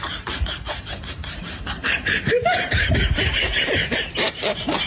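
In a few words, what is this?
laughter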